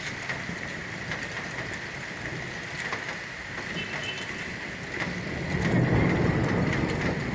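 Steady rain falling at a moderate rate, with a roll of thunder that swells about five and a half seconds in and fades away slowly.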